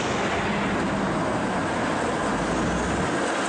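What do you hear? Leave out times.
Vintage PCC streetcar passing close by on its steel rails, making a loud, steady rolling noise of wheels on track.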